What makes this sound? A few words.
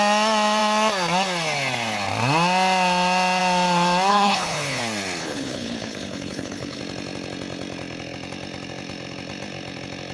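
chainsaw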